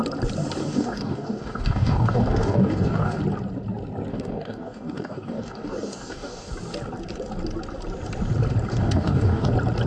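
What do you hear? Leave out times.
Scuba regulator breathing underwater.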